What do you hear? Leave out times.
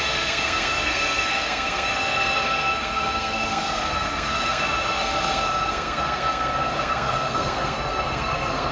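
Bombardier CRJ1000 regional jet taxiing on its two rear-mounted GE CF34 turbofans.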